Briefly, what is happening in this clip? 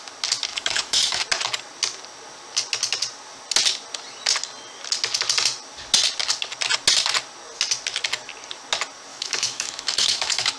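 Typing on a computer keyboard: quick runs of key clicks in bursts.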